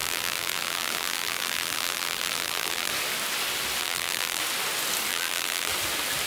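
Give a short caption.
Steady heavy rain falling, an even dense hiss of drops on the ground, leaves and paving.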